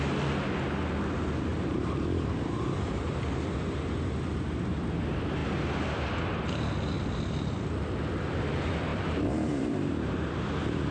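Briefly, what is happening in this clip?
Pit bike's single-cylinder engine running loud and close, its revs rising and falling again and again as it is ridden.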